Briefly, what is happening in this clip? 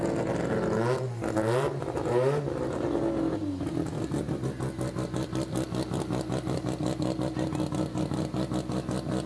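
Drag-race car engines revved hard over and over in rising and falling sweeps.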